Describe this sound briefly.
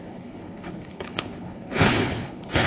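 Hands handling a disassembled smartphone on a workbench.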